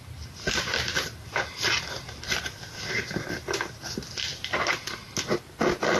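Cardboard parcel sealed with packing tape being handled and picked open: quiet scattered rustles and scrapes, with a louder double burst of tearing about five and a half seconds in.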